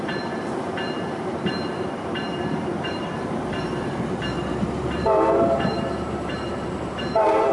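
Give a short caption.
EMD F59PH diesel locomotive departing and rolling past, with a steady engine and wheel-on-rail noise and a bell dinging steadily.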